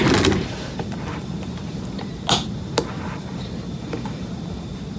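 Small objects handled on a desk: a brief rustle of paper wrapping at the start, then a sharp click about two and a half seconds in and a softer one half a second later.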